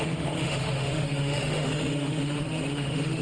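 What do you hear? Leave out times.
Dirt-track race car engine heard from inside the cockpit, pulling hard under racing load.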